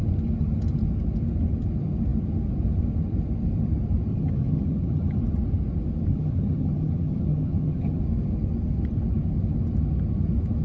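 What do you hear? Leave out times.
Steady low rumble of an Airbus A380 airliner in flight, its engines and airflow heard from inside the passenger cabin, with no change in level.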